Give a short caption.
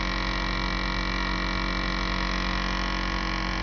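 Nespresso Inissia capsule machine's vibration pump buzzing steadily while it brews coffee into a cup.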